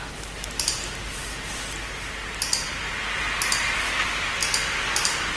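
Computer mouse clicking: about six faint, sharp single clicks at uneven intervals roughly a second apart, over a low steady hiss.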